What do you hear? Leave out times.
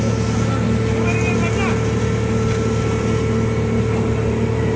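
Fire truck's engine running steadily to drive its water pump while a hose jet sprays water.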